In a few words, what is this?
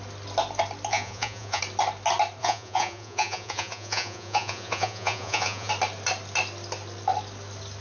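utensil scraping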